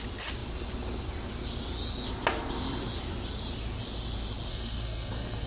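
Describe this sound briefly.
Steady high chirring of insects in a forest.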